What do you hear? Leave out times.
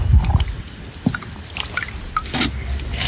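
Water sloshing and splashing softly in a plastic tub as a hand rubs a small plastic toy figure clean, with scattered light clicks of the figure and fingers against the tub.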